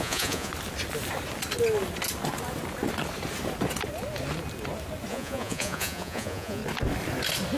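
Footsteps of a group of people walking at an irregular pace, with scattered voices talking quietly.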